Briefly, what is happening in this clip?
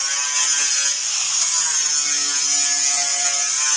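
Handheld power sander grinding the paint off the dented front fender panel, a steady motor whine whose pitch sags and recovers as it is pressed against the metal, with a few brief dips where it is eased off the panel.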